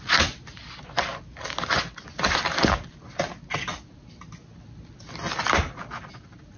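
Plastic card-sleeve pages in a three-ring binder rustling and crinkling as they are flipped over one after another, each turn ending in a short slap as the page lands. The loudest page turn comes about five and a half seconds in.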